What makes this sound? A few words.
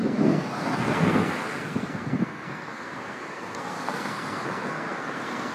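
wind noise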